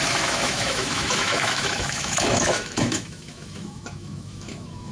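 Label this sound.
water pouring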